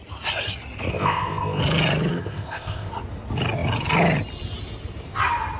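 A dog growling in three bouts, a long one and two shorter ones, while biting a sausage held out in a gloved hand.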